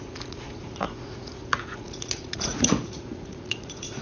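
Dogs making noise: scattered clicks and taps, with a short dog sound about two and a half to three seconds in that is the loudest moment.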